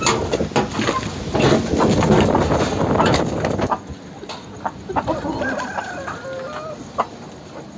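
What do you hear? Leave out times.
Aseel chickens clucking in short, scattered calls.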